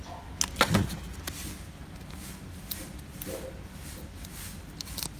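Light handling noises: a small plastic toy car turned in the fingers and a paper sticker sheet rustling as a sticker is peeled off, with a few sharp clicks, the loudest about a second in.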